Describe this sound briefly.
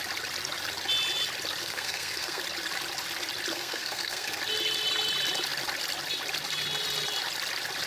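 Water trickling and babbling steadily in a shallow stream, with a few short high chirps over it.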